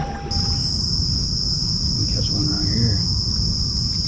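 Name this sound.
insects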